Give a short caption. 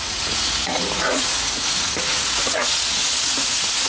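Chicken with freshly added sliced onion and bell peppers sizzling in hot oil in a pan.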